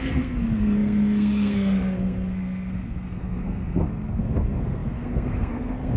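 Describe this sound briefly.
Race car engines being driven hard around a circuit, heard from trackside.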